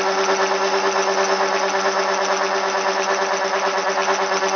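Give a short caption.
Homemade metal lathe running with a steady motor and gear whine.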